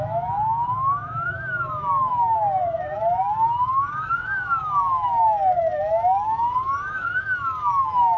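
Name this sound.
siren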